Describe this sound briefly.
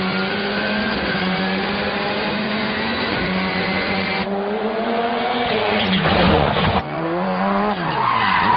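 Ford Fiesta drift car's engine held at high revs, its pitch repeatedly dipping and climbing as the throttle is blipped through the slides, with tyres skidding and squealing on the tarmac.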